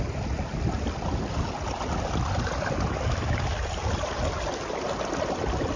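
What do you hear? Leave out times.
Steady rushing of a mountain stream: an even, continuous hiss of flowing water with no break.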